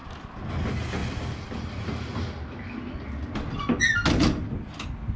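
Enclosed cargo trailer's rear ramp door being swung up shut, with rubbing and rattling as it rises, then loud metal clanks about four seconds in as it closes and the latch is worked.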